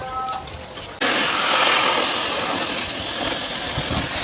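Oxy-fuel cutting torch hissing steadily as it cuts steel plate. The hiss starts suddenly about a second in, over a quieter background with a thin held tone.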